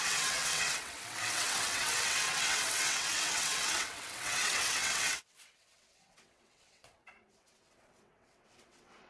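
Angle grinder cutting a marble strip: a loud, steady cutting noise that dips briefly twice and stops abruptly a little past halfway. Then faint scraping and small clicks of a trowel spreading tile adhesive on marble.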